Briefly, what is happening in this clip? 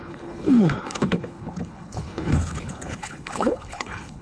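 A hooked pickerel being reeled in beside a kayak: water splashing and sloshing with scattered sharp clicks.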